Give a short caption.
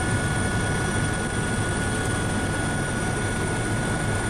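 Helicopter in flight heard from inside the cabin: a steady, unchanging drone of rotor and engine with a low rumble underneath and a few steady high-pitched whining tones on top.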